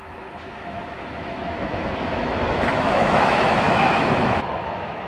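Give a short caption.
Freight train passing close below.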